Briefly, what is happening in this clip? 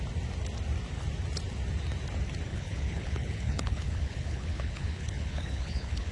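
Steady outdoor noise: an even hiss with a low rumble underneath and a few faint ticks scattered through it.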